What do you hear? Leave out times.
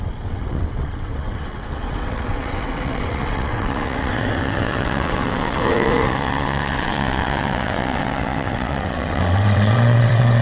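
Toyota LandCruiser 4WD engine revving hard as it drives through a deep muddy creek crossing.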